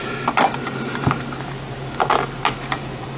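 Handling noise from a polymer clay sculpture on a stone base: about five light knocks and clicks, scattered, as it is moved about and set down on a desk.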